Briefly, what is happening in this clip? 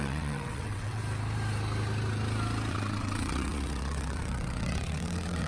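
A vehicle engine running hard under load, its pitch rising and falling as it is revved.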